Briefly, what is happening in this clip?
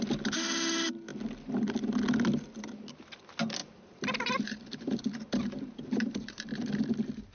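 Ratchet wrench clicking as the 10 mm bolts and nuts holding a bracket on the engine are loosened. There are two short runs of fast ratcheting.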